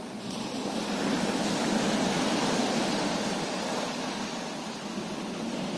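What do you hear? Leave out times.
Ocean surf breaking and washing up on a beach.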